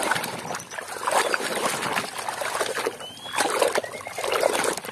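A hand sloshing and rummaging through thick muddy water in a plastic bucket, with uneven splashing and dripping as plastic toys are stirred and lifted.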